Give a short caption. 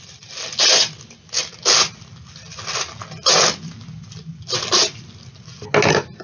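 White tissue paper being torn by hand into chunks and strips.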